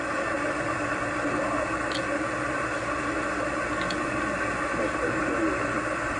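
Cobra 2000 GTL CB radio receiving on upper sideband: steady static and hiss from its speaker, with a weak, barely readable distant station under the noise as band conditions fade out.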